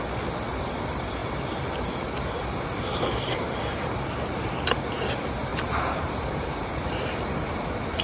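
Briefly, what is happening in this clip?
Crickets chirping faintly in a steady, evenly pulsing rhythm, with a few soft clicks of a wooden spoon against a wooden bowl.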